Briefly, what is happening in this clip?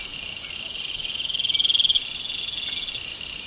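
Night chorus of insects.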